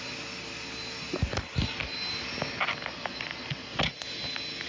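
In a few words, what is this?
hair dryer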